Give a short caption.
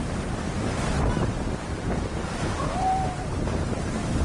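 Sea waves washing onto the shore, with strong wind buffeting the microphone in a steady low rumble.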